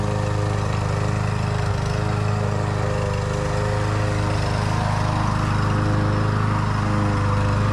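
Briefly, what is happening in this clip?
Craftsman gas push mower running steadily under load as it cuts grass, its engine a constant hum.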